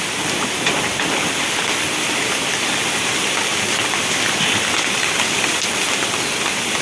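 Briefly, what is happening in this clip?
Steady rain falling, a continuous even hiss with faint scattered drip ticks.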